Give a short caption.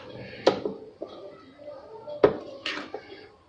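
Steel spoon stirring batter in a steel bowl, with a handful of light, irregular clinks where the spoon taps against the bowl.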